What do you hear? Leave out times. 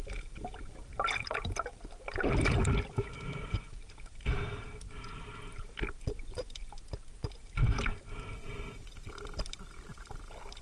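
Water rushing and bubbling around a diver's camera as it goes under the surface, heard muffled underwater.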